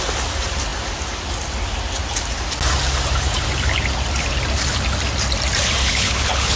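Small forest creek trickling over rocks: a steady water noise, under a low rumble that gets louder about two and a half seconds in.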